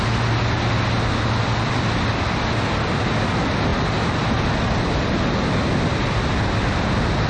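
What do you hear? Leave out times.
Piston engine and propeller of a single-engine aerobatic plane droning in flight, under heavy wind noise on the microphone.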